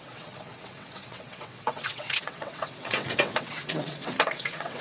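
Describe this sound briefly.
Sandpaper on a hand sanding block being rubbed over a wet, primed car body panel, a steady scratchy hiss of wet sanding strokes with irregular sharper clicks and knocks.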